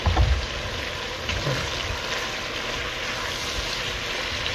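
Chopped bacon frying in a deep stainless steel pot: a steady, even sizzle, with a couple of light knocks near the start.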